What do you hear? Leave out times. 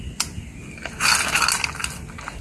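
German Shepherd eating raw meat and dry kibble from a stainless steel bowl.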